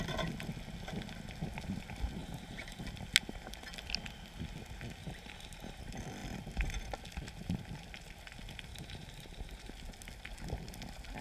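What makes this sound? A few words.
speargun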